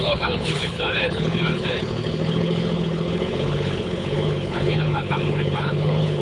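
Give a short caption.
Diesel engine of a heavily loaded semi-truck (about 55 tonnes) pulling steadily in first gear, heard inside the cab.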